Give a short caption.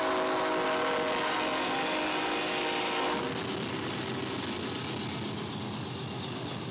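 Horn of a BNSF GE ES44C4 locomotive sounding the grade-crossing signal.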